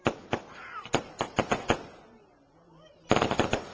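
Fireworks going off: a string of sharp, irregular bangs in the first two seconds, then a rapid volley of cracks a little over three seconds in.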